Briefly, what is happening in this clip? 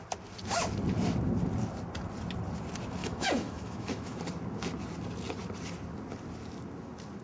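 Backpack harness being put on and adjusted: nylon straps rasping through their buckles.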